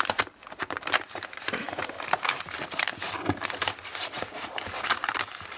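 Thin clear plastic packaging tray and a foil mask sachet crinkling and crackling as they are handled, in quick irregular crackles.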